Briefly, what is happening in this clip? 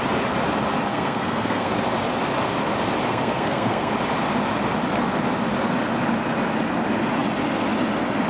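Boeing 777 twin GE90 turbofans running at taxi power: a steady jet noise with a faint high whine over it.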